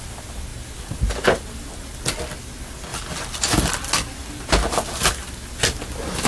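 Small items being handled and shuffled about: irregular clicks, taps and short rustles, the sharpest click about one and a half seconds in.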